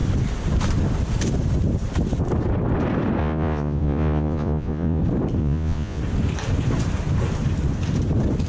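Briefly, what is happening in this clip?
Wind buffeting the microphone in a steady low rumble. Footsteps on rubble and debris make scattered short ticks.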